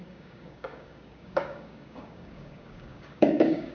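Light knocks of ceramic bowls and a glass blender jug on a tiled counter as blended pumpkin soup is poured and served. There are three short knocks, then a louder knock near the end that is overlapped by a brief voice.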